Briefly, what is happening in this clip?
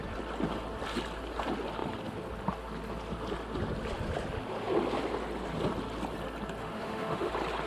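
Water splashing and lapping against a packraft as it is paddled, with irregular small splashes from the paddle strokes. Wind rumbles on the microphone at times.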